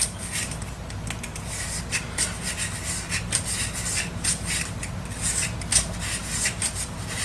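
Solvent-wetted bronze bore brush scrubbed back and forth through a Ruger SR9c's 9mm pistol barrel: repeated scratchy strokes, roughly two a second.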